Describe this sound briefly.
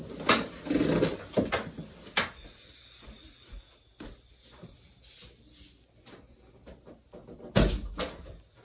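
Irregular household knocks, bumps and clicks.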